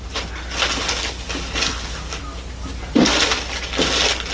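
Fly-tying materials and tools being handled at the bench: a few light taps and clicks, then a sharp click about three seconds in followed by a short crinkling rustle.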